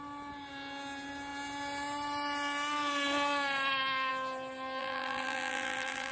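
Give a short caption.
Two-stroke 30.5 cc gas engine of an RC speedboat running on the water.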